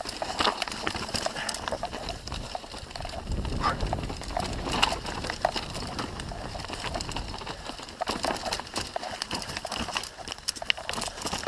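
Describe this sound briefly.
Canyon Strive enduro mountain bike riding down a rocky singletrack. Tyres roll over dirt and stones, with frequent clacks and rattles as the bike hits rocks, over wind rumble on the body-mounted camera's microphone.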